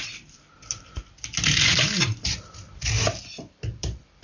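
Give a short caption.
Kitchen knife slicing through lettuce on a wooden chopping board, a few loud crunching strokes.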